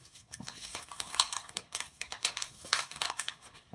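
A folded paper instruction sheet being unfolded and handled, giving irregular crinkling, crackling rustles.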